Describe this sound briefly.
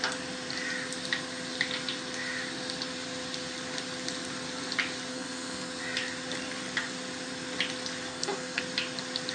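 Gulab jamun dough balls frying in oil on a low flame: the oil bubbles with scattered light crackles and pops, over a steady low hum.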